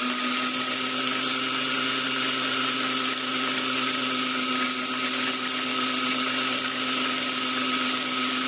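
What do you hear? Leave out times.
Singer 301A sewing machine's motor running under the foot pedal, spinning the bobbin winder, whose rubber tire is pressed against the disengaged flywheel.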